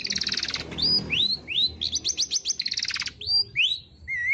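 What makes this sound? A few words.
shrike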